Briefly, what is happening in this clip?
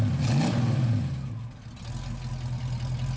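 A 1966 Ford Mustang's 289 V8 idling steadily through its dual exhaust.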